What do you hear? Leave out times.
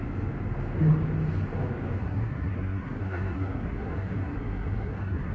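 Steady low hum with a background hiss.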